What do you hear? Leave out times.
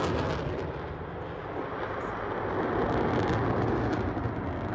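F-35 fighter jet's single turbofan engine at high power as the jet climbs away overhead.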